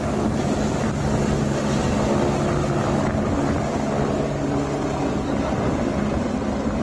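Twin-turbine AgustaWestland AW109 helicopter lifting off and climbing away: loud, steady turbine and rotor noise with a held low hum.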